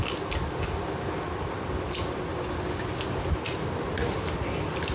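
Close-up eating sounds of rice eaten by hand: wet mouth clicks and smacks of chewing, with fingers working the rice on a bell-metal plate, heard as a scattering of sharp ticks and a few soft thumps.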